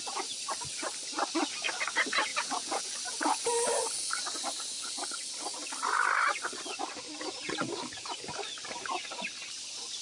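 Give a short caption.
Chickens clucking a few times, over a steady run of small clicks from black pigs feeding at a wooden trough.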